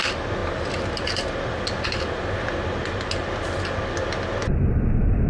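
Black pepper being ground from a pepper mill over beaten eggs, an irregular run of small crunching clicks. About 4.5 s in it cuts off abruptly into a louder, dull rumbling noise.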